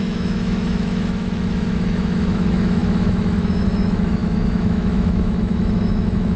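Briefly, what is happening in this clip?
Six brushless motors and propellers of a DJI F550 hexacopter humming steadily in flight, heard from a camera mounted on the airframe.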